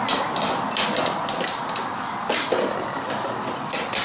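Irregular sharp clicks and ticks, about ten in four seconds, over a steady background hiss.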